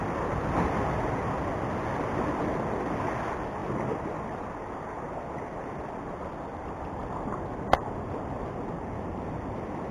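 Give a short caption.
Sea surf washing and breaking over the rocks just below, swelling and easing, with wind on the microphone.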